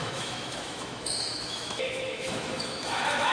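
Volleyball rally in a gym: the ball is hit sharply right at the start and again about halfway through, amid players' shouts, all echoing in the large hall.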